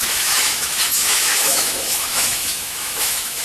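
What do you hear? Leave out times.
Soft irregular rustling and shuffling footsteps, with light taps and scrapes of someone moving about and handling things.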